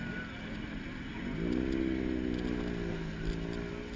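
A motor vehicle engine accelerating in passing traffic: its note rises about one and a half seconds in, holds steady for a couple of seconds, then fades, over a steady hum of street traffic.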